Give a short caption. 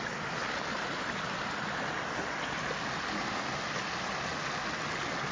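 Water pouring over a small weir and rocks into a pool.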